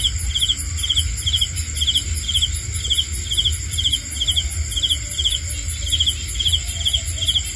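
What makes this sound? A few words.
cricket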